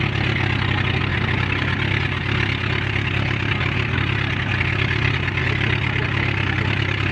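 Engine of an outrigger bangka running steadily as the boat moves along, a constant low drone with an even hiss over it.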